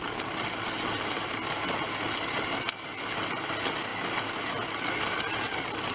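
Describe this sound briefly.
Scale-model jaw crusher plant running steadily, its small electric drive running and the crushed material rattling through the jaws and off the conveyor, with a thin high whine over it. The motors of a radio-controlled CAT 966E wheel loader model add to it as the loader drives about.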